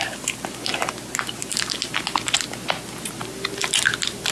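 Small plastic sour-candy pouch crinkling in the fingers with wet mouth clicks and smacks as the candy is squeezed and sucked from it: a string of short, irregular clicks and crackles, a few louder ones near the end.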